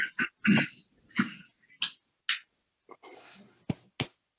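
A few short throat-clearing and coughing sounds, the loudest about half a second in, then two sharp clicks about three and a half seconds in.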